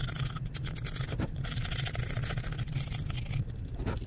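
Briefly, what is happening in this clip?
A hobby knife tip scraping the green solder mask off a circuit board's copper pads and traces: rapid fine scratching in short spurts, with a couple of light taps.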